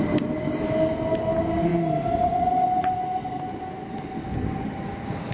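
Southern Class 377 Electrostar electric multiple unit pulling out past the platform at close range. Its traction motors give a whine that rises slowly in pitch as the train gathers speed, then fades near the end as the rear cab goes by. Under the whine is the rumble of wheels on rail, with a few sharp clicks.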